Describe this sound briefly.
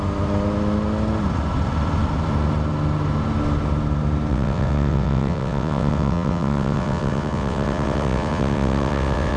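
Honda CBR500R's parallel-twin engine running under the rider, heard through the tank-mounted camera.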